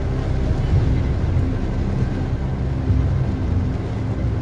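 Torrential rain drumming on the car's roof and windshield, heard inside the cabin as a loud, dense, steady hiss over the low hum of the car's engine and tyres on the flooded road.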